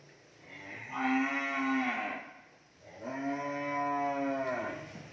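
A cow mooing twice, two long moos of about a second and a half each, with a short pause between.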